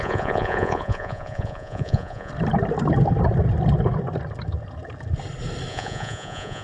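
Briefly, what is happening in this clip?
Underwater ambience with the steady drone of a boat motor carried through the water, its pitch stepping lower a few times.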